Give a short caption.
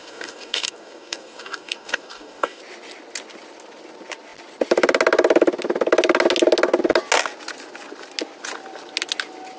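Petrobond casting sand being scooped with a metal scoop, tipped into a steel moulding flask and rammed down with a hand rammer: several stretches of scraping and crunching between quieter gaps, with scattered clicks and knocks.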